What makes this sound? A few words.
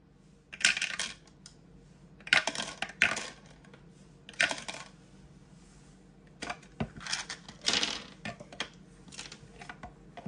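dice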